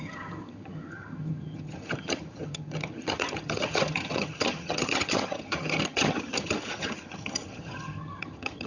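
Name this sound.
chip packet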